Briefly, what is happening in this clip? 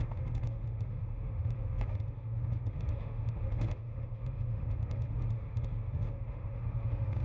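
Wind buffeting the microphone of a camera mounted on a racing road bicycle at speed, a steady low rumble mixed with tyre and road noise.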